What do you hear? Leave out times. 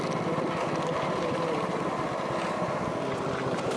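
Small motorbike engine running while riding.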